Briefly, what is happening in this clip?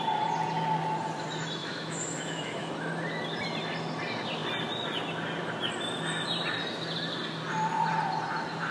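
Many birds calling together in dense chatter, with honking calls standing out several times.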